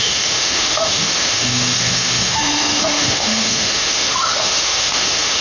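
Diced onion, garlic, carrot and French beans sizzling steadily in hot oil in a nonstick kadai, with occasional small crackles.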